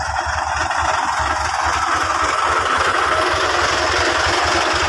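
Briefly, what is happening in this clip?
Heavy truck's engine running steadily nearby.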